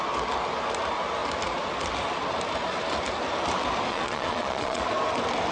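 O gauge model Amtrak passenger cars rolling past on the track: a steady rumble of metal wheels with light, scattered clicks as the trucks cross rail joints.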